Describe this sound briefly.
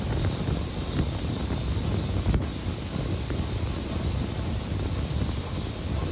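Steam train running through a tunnel, heard from an open carriage window: a dense rumble of wheels and steam with a steady high hiss.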